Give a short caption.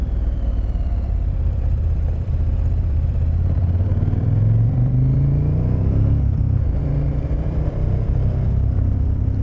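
KTM 1290 Super Adventure S's V-twin engine running under way at steady road speed.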